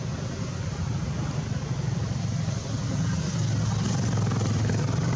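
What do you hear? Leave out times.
Steady motor-vehicle noise: a continuous low rumble with a hiss above it.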